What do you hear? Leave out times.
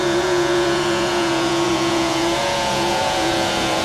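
Super stock 4x4 pull truck's engine running hard at steady high revs while it drags the weight-transfer sled.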